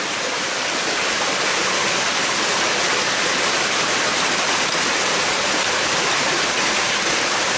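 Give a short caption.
Steady rushing water noise, an even hiss that drops suddenly in level a few times and comes back up.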